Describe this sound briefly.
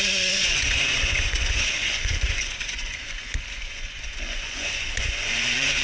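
Single-cylinder two-stroke engine of a 1989 Yamaha YZ125 enduro bike, heard from on board, revving hard. Its pitch rises again and again as it accelerates and shifts up through the gears, holds high, and drops off briefly before pulling again. Scattered thumps are heard throughout.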